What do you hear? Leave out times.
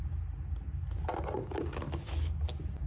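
Close-up handling of pet-treat packaging: paper labels peeled off a roll and pressed on, plastic storage boxes with snap lids handled, and a plastic treat pouch crinkling. The sound is dense, irregular crinkles, clicks and taps, with short pauses between spells of handling.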